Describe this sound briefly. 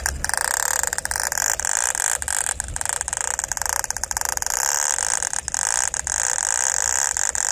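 A small toy outboard motor on a model boat runs with a high whine.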